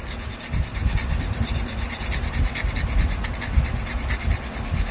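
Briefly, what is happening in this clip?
Steel flex-blade knife rubbed back and forth on 220-grit sandpaper glued to a wooden board, in quick short strokes: the broken tip is being ground back into shape.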